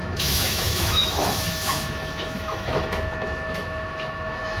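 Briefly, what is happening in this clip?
ASEA M31 articulated tram heard from inside, slowing to a stop.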